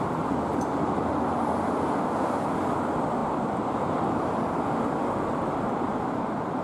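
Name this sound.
road traffic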